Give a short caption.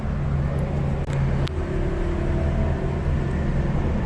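Steady low background rumble and hum.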